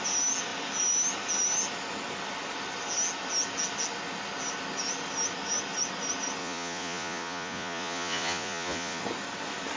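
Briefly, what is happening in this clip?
Podiatry nail drill grinding thickened, fungus-infected toenails.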